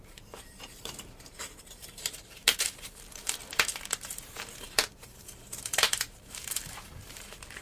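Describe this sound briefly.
Blocks of gym chalk crushed and squeezed in bare hands: irregular hard, crunchy cracks and crackles as chunks break, with softer crumbling of the powdery pieces between.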